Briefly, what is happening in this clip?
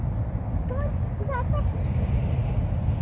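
Young children's voices: scattered short calls, squeals and babble without clear words, over a low steady outdoor rumble.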